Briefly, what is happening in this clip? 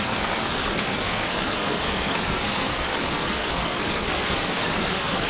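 Steady rain falling, an even, unbroken hiss with no changes.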